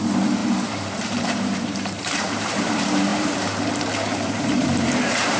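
Toyota Land Cruiser FZJ80's 4.5-litre inline-six engine running at low speed as the truck eases into a deep muddy water hole, with water sloshing around the tyres. The rush of water grows louder about one and a half seconds in and again near the end.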